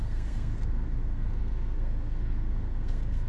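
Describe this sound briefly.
Steady road and engine rumble of a Mahindra Scorpio driving along the highway.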